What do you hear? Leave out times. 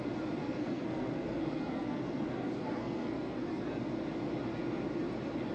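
Steady cabin noise of a Boeing 737-800 in flight, heard inside the cabin beside the wing: the continuous roar of its CFM56-7B turbofan engines and the airflow over the fuselage, holding an even level.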